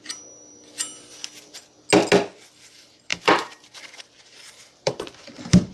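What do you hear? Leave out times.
Handheld rotary tool with a small bit running with a steady high-pitched whine as it drills out the hinge rivets of an aluminum grapefruit corer.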